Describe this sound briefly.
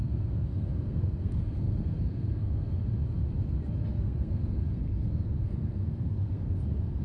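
Steady low rumble inside a jet airliner's cabin on its descent to land: engine noise and rushing air heard from a window seat.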